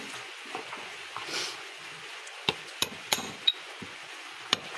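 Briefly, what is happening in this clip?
Hammer tapping a chisel to drive an old oil seal out of a power tiller's rotary-shaft bearing housing.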